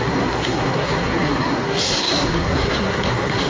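A person eating soft steamed rice rolls: quiet mouth and chewing sounds as she takes a bite, with one louder short sound about two seconds in.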